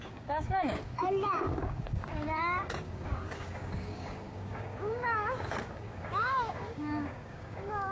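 A small child's high-pitched voice calling and babbling in short rising-and-falling phrases, with a few light clinks of metal dishes between them.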